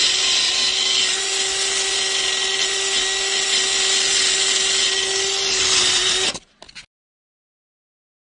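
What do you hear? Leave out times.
Scattered knocks and clatter of tools being handled.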